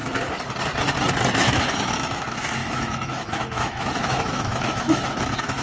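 RipStick caster board's wheels rolling over textured exposed-aggregate concrete: a steady rolling noise.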